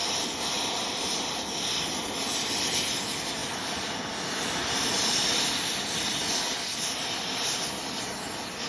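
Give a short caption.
Oxy-acetylene cutting torch running with a steady hiss as it melts a pistol.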